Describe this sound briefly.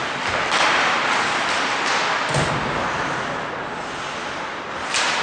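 Ice hockey play in a rink: a steady hiss of skates on the ice.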